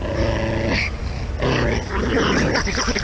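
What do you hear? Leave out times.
Two pugs growling in repeated bouts while tugging at a rope toy between them.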